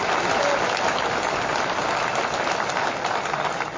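A large crowd applauding: dense, steady clapping that eases off near the end.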